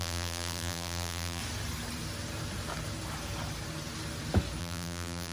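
Breaded chicken pieces frying in hot oil: a steady sizzle, with one sharp click about four and a half seconds in.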